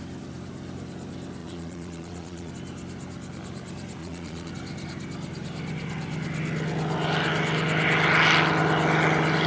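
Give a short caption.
Cessna 206H Stationair's six-cylinder piston engine and propeller at takeoff power, growing louder as it climbs out and passes overhead.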